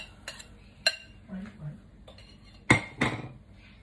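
Clinks and knocks of a ceramic bowl and utensils against a wok as sauce is poured in from the bowl: a sharp ringing clink about a second in and two loud knocks close together near the end.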